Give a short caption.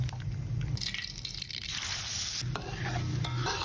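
Hot cooking oil sizzling in a wok.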